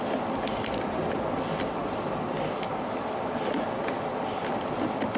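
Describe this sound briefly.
Sewer inspection camera's push cable being pulled back through the pipe: a steady rushing noise with scattered sharp clicks and knocks.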